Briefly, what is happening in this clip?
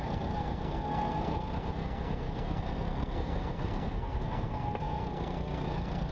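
Onboard sound of a racing go-kart's engine running continuously at speed.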